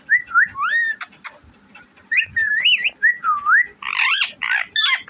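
Rose-ringed (Indian ringneck) parakeet calling: a run of short whistled chirps that glide up and down in pitch, then louder, raspier squawks near the end.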